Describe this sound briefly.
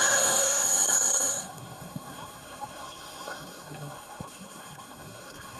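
Scuba diver breathing through a regulator underwater.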